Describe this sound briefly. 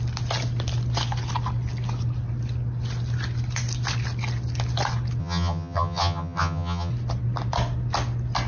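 White slime being kneaded and squeezed by hand.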